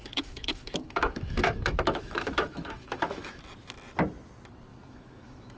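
Trigger spray bottle of soapy water squirted in quick repeated strokes onto an A/C compressor for a soap-bubble leak check, with one sharper click a little after four seconds, then only a low steady background noise.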